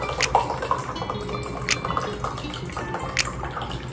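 Shaken margarita dripping and trickling as it is poured out of a cocktail shaker, with a few light clicks about every second and a half.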